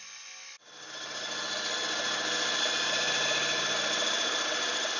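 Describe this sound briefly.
Ryobi EBW-3523 benchtop bandsaw cutting 9 mm plywood: a steady sawing noise with a motor whine.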